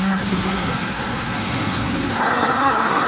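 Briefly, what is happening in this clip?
CNC router-bit contour cutting machine running, its spindle driving a vertical router bit through a thick edge-glued wood panel: a steady machine hum and whine with cutting noise.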